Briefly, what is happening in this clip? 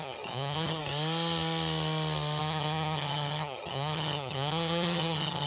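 Stihl MS 440 two-stroke chainsaw running at high revs while cutting wood.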